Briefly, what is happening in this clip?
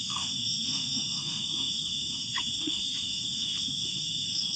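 Night insect chorus: a steady high-pitched buzz.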